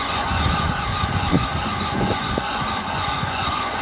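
200-watt, 24-volt friction-drive electric bicycle motor running with its roller pressed against the tyre, pushing the bike up a long hill: a steady whine over a rushing hiss.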